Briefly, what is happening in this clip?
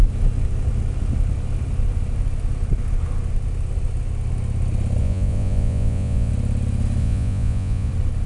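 Touring motorcycle engine running steadily while riding along the road.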